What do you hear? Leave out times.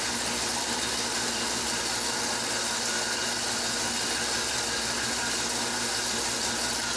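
Countertop blender motor running steadily, stirring a balsamic vinaigrette while canola oil is poured in slowly through the lid so that the dressing emulsifies and does not separate.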